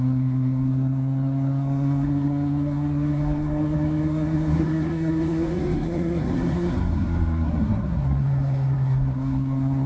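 Caterham Seven race car engine, heard from the cockpit, pulling hard with the revs climbing steadily along a straight. About six and a half seconds in, the driver lifts off and brakes, and the engine note drops, then steps up again near the end as a lower gear goes in for the corner.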